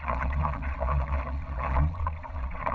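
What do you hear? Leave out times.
Choppy water splashing and gurgling against the hull of a small Northeaster Dory sailboat under way, with a steady low rumble underneath.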